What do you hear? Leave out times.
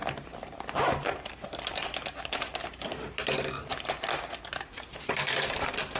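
Pens and markers clicking and clattering as they are taken out of a clear plastic zip pencil pouch and set down one by one on a tabletop, with the pouch rustling.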